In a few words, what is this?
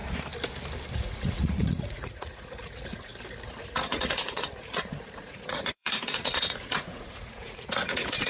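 cider press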